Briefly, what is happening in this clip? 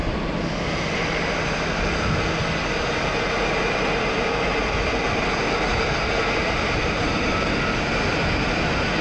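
Hydraulic knuckle-boom brick crane working: a steady mechanical running noise from its hydraulic drive.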